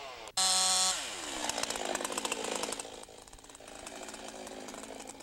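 Two-stroke chainsaw revving up and down twice, then an abrupt loud burst at full throttle about half a second in that winds down and settles to idling.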